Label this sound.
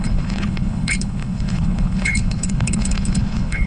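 chimes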